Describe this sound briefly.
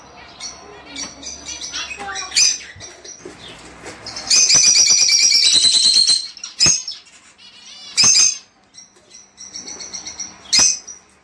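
Lovebirds chattering with sharp, high chirps and squawks.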